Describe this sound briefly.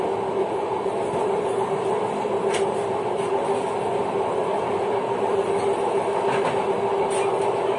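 Passenger train running steadily along the track, heard from the rear of the last carriage. There is a constant rumble with a steady hum and scattered wheel-on-rail clicks.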